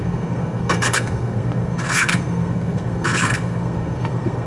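Three strokes of a Nicholson 00 hand file rasping across a vulcanite pipe stem, about a second apart. The file is flattening the tooth-compressed bite area by the button.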